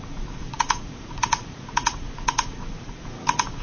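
Five quick presses on a computer keyboard. Each press is a sharp double click, and they come about half a second to a second apart.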